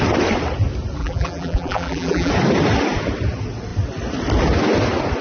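Small waves washing in over the sand at the shoreline, swelling and fading, with wind buffeting the microphone.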